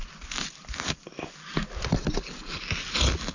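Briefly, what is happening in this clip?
A pointed metal tool digging and prying through pine-needle duff and soil to unearth a matsutake mushroom.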